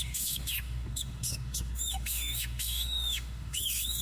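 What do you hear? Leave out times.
Macaque calling.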